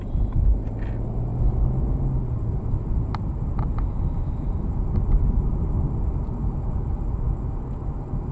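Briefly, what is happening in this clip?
Car cabin road and engine noise picked up by a dash cam: a steady low rumble from a BMW 335i's turbocharged straight-six and tyres, easing as the car slows.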